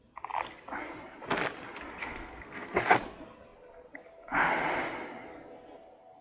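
Handling noise: a few short knocks and rustles, the loudest about two and a half seconds in, then a breathy rush of noise about four seconds in that fades over a second or so.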